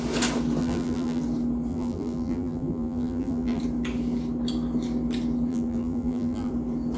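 Steady low electrical hum of room tone, with scattered faint clicks, knocks and rustles of a person moving about and handling things near a shelf.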